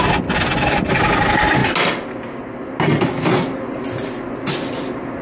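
Hacksaw strokes cutting through the oil pump pickup tube clamped in a bench vise, a steady back-and-forth rasp for about two and a half seconds that ends in a sharp clack. After that, a few separate knocks as tools are set down on the workbench.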